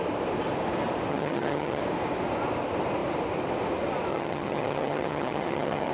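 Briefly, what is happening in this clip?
Steady in-flight noise inside a KC-135 tanker's boom operator station: air rushing past the airframe with the drone of the engines, unchanging throughout.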